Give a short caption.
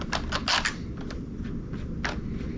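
Quick clicks and taps of a plastic drone-controller tablet mount being handled while its knurled thumbscrews are turned in by hand.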